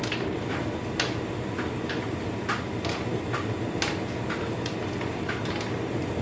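Hotpoint Ultima S-Line tumble dryer running a cottons cycle, its drum turning the load with a steady hum. Light, irregular clicks come through the hum about once or twice a second.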